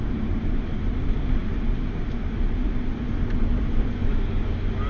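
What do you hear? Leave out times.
Steady low rumble of a moving vehicle, engine and road noise heard from inside the cabin while driving.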